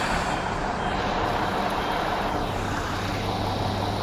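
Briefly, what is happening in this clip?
Diesel engine of a Class 172 Turbostar multiple unit running steadily with a constant low hum.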